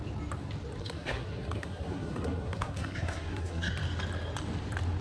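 Table tennis ball clicking sharply against the table and rackets, single ticks at irregular intervals as a point is served and rallied.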